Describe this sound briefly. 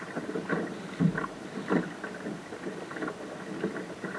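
Choppy water slapping and splashing against the hull of a small sailing dinghy under way, with frequent short knocks from the hull and rigging.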